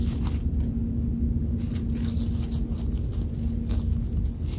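Dry leaf litter rustling and crackling in short, irregular bursts as a hand gathers berries off the forest floor.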